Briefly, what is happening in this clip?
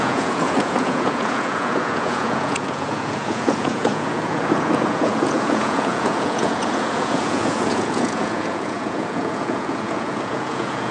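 Road traffic: cars driving past close by, a steady noise that swells and fades as vehicles pass.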